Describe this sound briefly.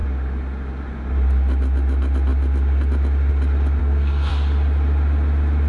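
Stock exhaust of a Toyota Supra 2.5GT's 2.5-litre straight-six, a low, steady drone at low revs under light throttle.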